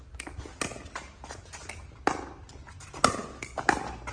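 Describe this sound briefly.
Pickleball rally: paddles hitting the hard plastic ball in sharp pops, about half a dozen hits at irregular intervals, with lighter taps between.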